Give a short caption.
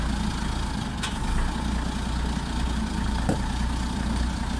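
FAP 4x4 timber truck's diesel engine running as the log-laden truck drives off along the track.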